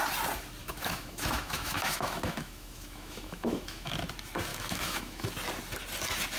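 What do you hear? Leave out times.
Irregular rustling and crinkling with small clicks: hands handling the packaging of a graphics card.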